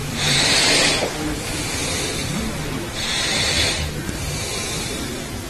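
Soft breathing close to the microphone: two hissing breaths, one about half a second in and another about three seconds in.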